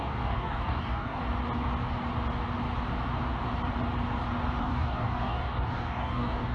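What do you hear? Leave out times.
Electric commuter train running at steady speed through a tunnel, heard from inside the car: an even rumble of wheels on rail with a constant low hum.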